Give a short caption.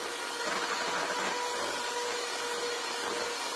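Bella 10-speed electric hand mixer running steadily with a constant whine, its beaters working thick cake batter.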